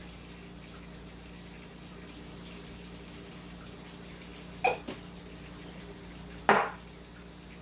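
Kitchen clatter over a steady low hum: a quick double knock of hard kitchenware about four and a half seconds in, and a single louder knock about two seconds later, as dishes or utensils are handled at a metal mixing bowl.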